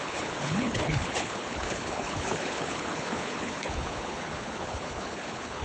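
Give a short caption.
Stream water rushing steadily over rocks, with a few low thumps.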